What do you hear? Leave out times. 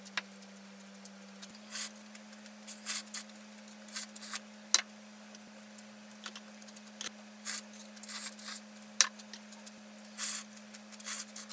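Eating sounds of cold kimchi noodle soup: noodles slurped and broth sipped from a small bowl, with chewing, in scattered short bursts over a steady low hum.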